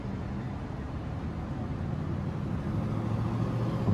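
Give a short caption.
Chevrolet Corvette C8's mid-mounted V8 running at low speed as the car pulls through an intersection and passes.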